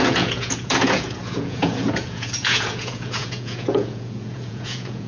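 A school door being opened and passed through: a series of sharp knocks and metallic clinks over a steady low hum.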